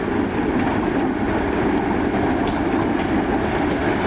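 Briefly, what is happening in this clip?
Freight train rolling past on the tracks, its wheels knocking over the rail joints with a clickety-clack.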